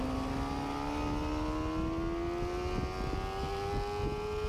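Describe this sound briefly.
Sportbike engine heard from the rider's seat while lapping a racetrack.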